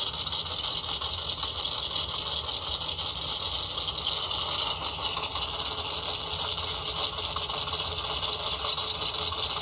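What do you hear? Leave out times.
Engine of a 1955 Chevrolet Bel Air vintage stock car racer running.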